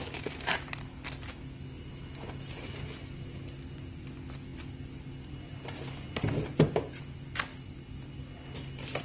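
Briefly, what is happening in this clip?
Plastic-bagged inflatable toy packages and their cardboard boxes being handled and shuffled: crinkling and rustling in several short spells.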